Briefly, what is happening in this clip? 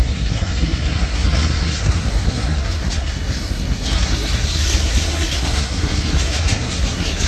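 A CSX manifest freight train's covered hopper cars rolling past, a steady rumble of steel wheels on rail.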